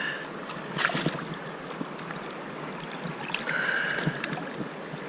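River current rushing steadily around a wading angler, with a brief burst of noise about a second in and two short high-pitched tones, one at the start and one around four seconds in.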